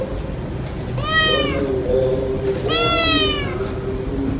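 A long-haired colourpoint cat meowing twice: a short meow about a second in, then a longer, louder one about three seconds in.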